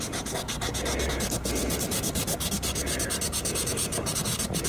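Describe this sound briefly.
White Stabilo CarbOthello pastel pencil shading back and forth on tan paper.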